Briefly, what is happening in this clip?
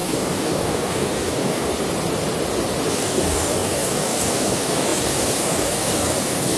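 Shallow rocky river rushing over stones in small rapids: a steady, even rush of water.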